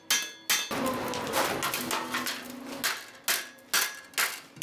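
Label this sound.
hammer and anvil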